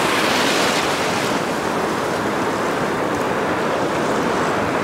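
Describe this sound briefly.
Ocean surf washing and breaking in shallow water, a steady hiss of broken waves.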